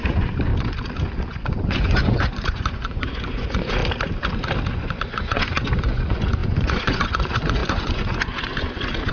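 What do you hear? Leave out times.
Mountain bike descending a rocky downhill trail at speed: wind rumbling on the camera microphone, with the tyres rolling over rock and the bike rattling and knocking in many sharp clatters.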